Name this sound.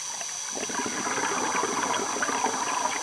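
diver bubbles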